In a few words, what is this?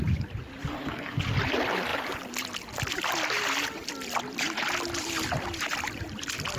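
sea water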